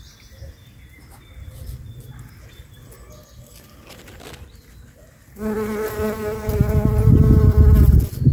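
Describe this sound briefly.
Shrill carder bee (Bombus sylvarum) buzzing in flight close to the microphone.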